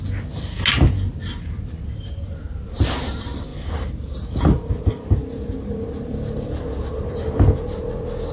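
Hands rubbing and crumbling a flour-and-butter mixture in an enamel basin: soft rustling and crunching, with three sharp knocks, about one, four and a half and seven and a half seconds in. A faint steady hum joins from about four and a half seconds in.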